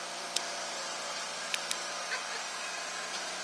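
Heritage tram's electric traction motors humming at a steady pitch as it runs, with a hiss of wheel-on-rail noise and a few sharp clicks.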